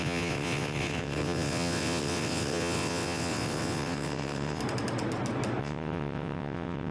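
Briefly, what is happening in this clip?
Road bike being pedalled on a Tacx Neo direct-drive smart trainer: chain and drivetrain running steadily over the trainer's hum.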